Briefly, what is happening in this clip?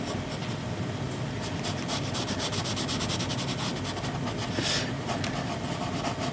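Graphite pencil scratching on sketchbook paper as a drawing is sketched, faint and in short strokes.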